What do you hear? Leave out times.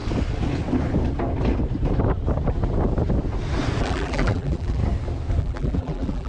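Wind buffeting the microphone over choppy sea, with waves slapping and splashing against a boat's hull.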